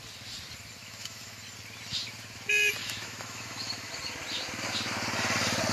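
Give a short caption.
A motor vehicle passing by.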